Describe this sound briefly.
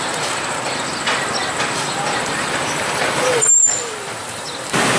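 Traffic noise from motorbikes and cars on a city street, heard from a moving vehicle.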